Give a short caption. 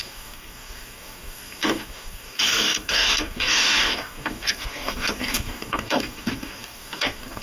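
Wood rubbing and scraping in a series of long strokes, with scattered sharp knocks.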